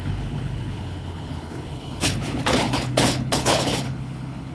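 Steady low hum of an idling vehicle engine. About two seconds in come a couple of seconds of clattering and scraping as an old Chevrolet push-button car radio is handled.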